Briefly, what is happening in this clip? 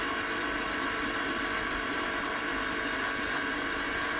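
Motorcycle cruising at steady highway speed, heard from a camera mounted on the bike.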